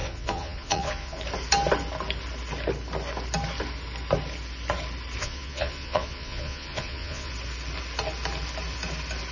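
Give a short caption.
Sliced bitter melon and garlic sizzling in oil in a nonstick wok, stirred with wooden chopsticks that tap and scrape against the pan in scattered clicks.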